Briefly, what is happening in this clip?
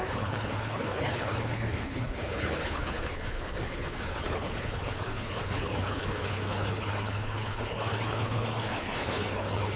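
Truck engine running steadily.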